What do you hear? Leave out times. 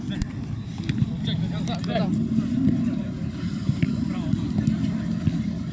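Outdoor mini-football being played: distant shouts and calls from the players, and scattered sharp knocks of the ball being kicked, over a steady low rumble.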